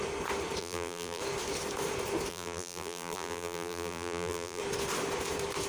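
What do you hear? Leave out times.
Dry, gritty sandy dirt being squeezed and crumbled between bare hands: faint crunching and rustling of grains with a few sharp crackles scattered through, over a faint steady hum.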